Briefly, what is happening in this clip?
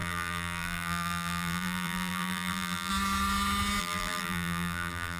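Kart engine heard from onboard at speed.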